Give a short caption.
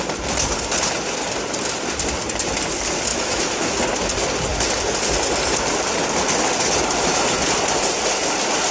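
Freight train of boxcars rolling past.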